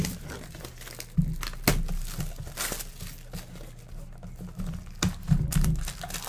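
Plastic shrink-wrap crinkling and tearing as it is stripped from a sealed cardboard trading-card box, with sharp knocks of the boxes being handled and set down.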